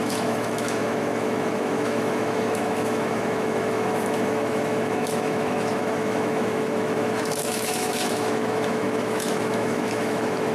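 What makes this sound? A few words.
wrapper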